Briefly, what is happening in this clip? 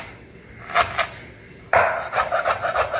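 Chef's knife chopping pineapple on a wooden cutting board: a few separate cuts.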